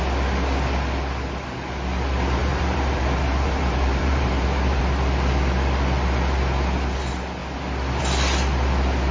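A steady mechanical hum and hiss, dipping briefly twice, with a short burst of clicking about eight seconds in.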